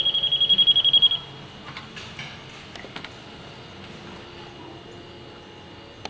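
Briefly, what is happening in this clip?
Sound from an old 8mm camcorder tape recorded outdoors.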